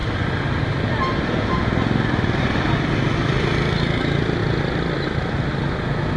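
Motor scooter's small engine running steadily under way in traffic, with road and wind noise and the engines of other motorbikes close by.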